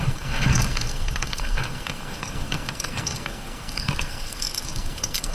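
Scattered light clicks and knocks of climbing gear and hands scuffing on rough rock as a climber moves up, with a louder thump about half a second in.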